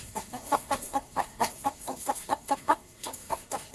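Kampung chickens clucking: a steady run of short clucks, about three a second.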